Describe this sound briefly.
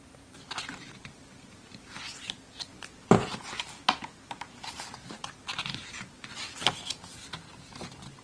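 Glossy pages of a thick photo book being turned and handled by hand: soft paper rustles and slides.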